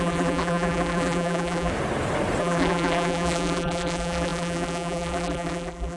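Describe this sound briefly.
Heavy-haul Scania truck's diesel engine running and its tyres on a dirt road as the loaded tractor-trailer passes close by and pulls away, the sound slowly fading.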